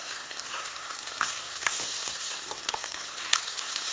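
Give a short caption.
Beaten egg sizzling in a nonstick frying pan while a cheese rolled omelette cooks, with small clicks and scrapes of a silicone spatula and chopsticks against the pan.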